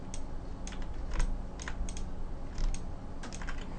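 Irregular computer keyboard and mouse clicks, about two a second, over a faint steady hum.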